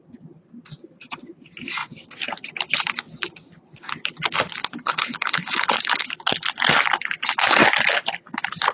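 Baseball trading cards being handled at close range: a run of quick, crisp flicks, slides and crinkles as the cards are worked through one by one, busiest from about four to eight seconds in.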